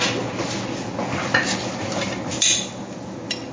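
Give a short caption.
Kitchen clatter of a spoon and a jar being handled: scattered light clinks and knocks.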